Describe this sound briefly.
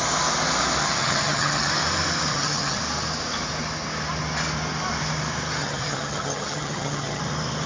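Heavy road traffic: diesel trucks, including a tractor unit, passing close by with their engines running steadily.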